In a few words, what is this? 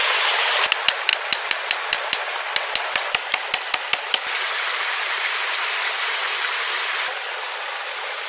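wood chopping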